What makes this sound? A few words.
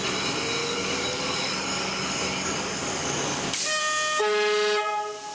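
train horn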